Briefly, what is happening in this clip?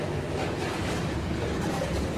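A freight train of covered hopper cars rolling past close by: steady rumble and clatter of steel wheels over the rails, with brief wheel squeals a few times.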